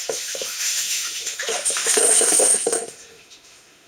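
Water poured from a plastic dipper over a dog's back, splashing onto its coat and the wet floor while a hand rubs the wet fur. The splashing is loudest about two seconds in and dies away shortly before the end.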